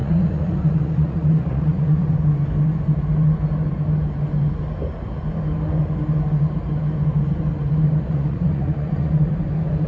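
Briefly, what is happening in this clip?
Interior running noise of a Sendai Subway Tozai Line 2000-series linear-motor train: a steady low hum over the rumble of the wheels on the rails.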